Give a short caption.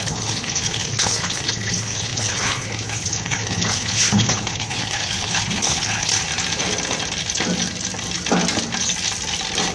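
Sweet potato fries deep-frying in oil in a metal wok: a steady sizzling hiss, with scattered clicks and scrapes of a wire mesh skimmer and spoon against the wok and colander as the fries are scooped out.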